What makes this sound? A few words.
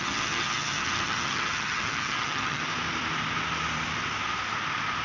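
traffic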